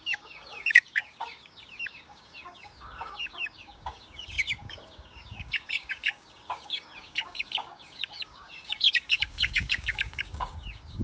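Young Aseel chicks peeping over and over, short falling peeps several a second. A low rumbling rustle joins in near the end.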